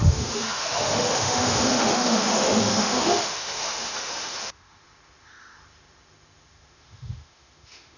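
A horse blowing air hard through its nostrils right at the microphone: a loud rushing breath that lasts about five seconds and cuts off suddenly. Afterwards a few faint bird chirps.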